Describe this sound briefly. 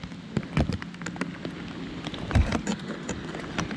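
Rain falling, with many separate drops ticking sharply and irregularly close to the microphone over a steady hiss.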